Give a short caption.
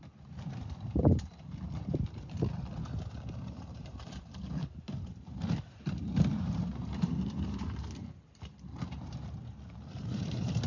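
Quad roller skate wheels rolling over rough exposed-aggregate concrete: a low rumble that swells and fades again and again as the skater passes, with a few sharp clacks.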